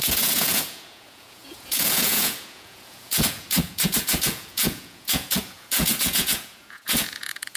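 Propane flame poofer firing bursts of flame: a burst of nearly a second, another of about half a second, then a rapid string of a dozen or so short puffs, with a few faint flickers near the end.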